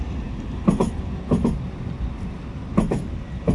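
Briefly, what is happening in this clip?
Tatra KT4D articulated tram rolling slowly over a track crossing.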